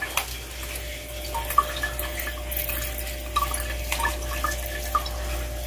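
Fermented fruit juice dripping from a squeezed net bag of pulp through a plastic funnel into a plastic jug: faint, irregular drips.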